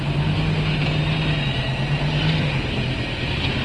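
Pickup truck's engine running at a steady pitch, the truck stuck in deep mud.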